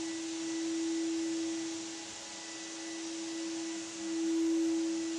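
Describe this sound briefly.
An electric motor running steadily: a constant whine over an even hiss, swelling a little in loudness now and then.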